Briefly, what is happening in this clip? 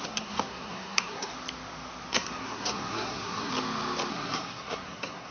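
Close-miked chewing and lip-smacking as a man eats a mouthful of rice and bamboo shoots.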